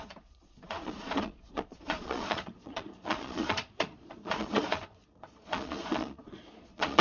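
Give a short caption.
Sewer inspection camera's push cable being fed by hand down a drain line.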